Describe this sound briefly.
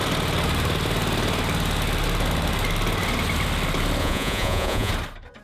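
Restored Hayter rotary lawnmower's Briggs & Stratton single-cylinder petrol engine running steadily at mowing speed just after being started.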